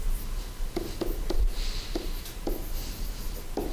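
Stylus writing on a tablet screen: a string of light taps and faint scratches as words are handwritten.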